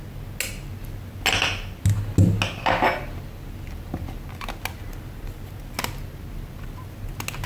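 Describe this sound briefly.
Small clicks and taps of a phone's back panel and parts being handled on a desk.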